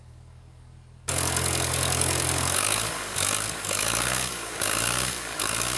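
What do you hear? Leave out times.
Cessna 172M's four-cylinder air-cooled Lycoming O-320 engine running with its propeller turning, its first run after ten years of storage.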